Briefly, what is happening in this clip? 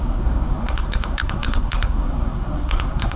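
Lubed linear mechanical keyboard switches (Cherry retooled bottom housings, Revo White stems and springs, Tribosys 3204 lube, each under a different top housing) pressed with one finger in quick runs of several keystrokes, with short pauses between runs. Each press gives a soft clack as the stem bottoms out and returns.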